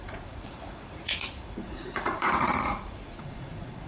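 A UV torch's switch clicking, a sharp double click about a second in, then a short rattling clatter as the torch is handled over the fly, before the resin is cured under the UV light.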